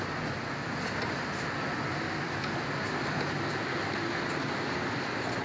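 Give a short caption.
Steady, loud machinery din of a ceramic plant's clay extrusion line, with a low hum and scattered light clicks.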